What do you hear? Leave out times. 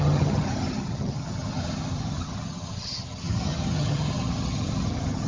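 1977 Jeep CJ-5's 3.8-litre straight-six engine working hard in low gear as the Jeep ploughs through deep snow, its revs rising and falling again and again as the driver gets on and off the throttle.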